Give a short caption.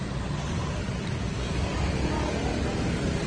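Steady street traffic noise: an even, low hum of passing vehicles with no single one standing out.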